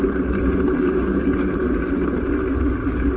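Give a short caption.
The engine of the vehicle carrying the camera, running steadily at low speed.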